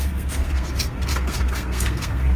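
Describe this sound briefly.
Laptop parts being cleaned of dust and cobwebs: light, irregular scratching clicks over a steady low hum.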